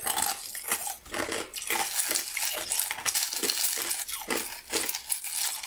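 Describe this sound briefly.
Hard clear ice being bitten and chewed, a dense run of sharp, irregular crunches and cracks, mixed with ice cubes clinking against a glass bowl as they are picked out.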